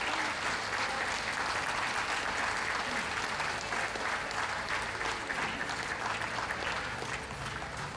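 Audience applauding, a steady patter of many hands clapping that eases off a little near the end.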